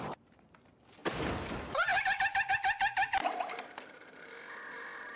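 Computer equipment smashed in a crash, followed by a wavering, pulsing wail, about a half to three seconds in. A faint steady hum follows.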